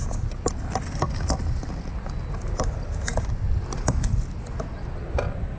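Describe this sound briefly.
Wind rumbling on the microphone aboard an open boat.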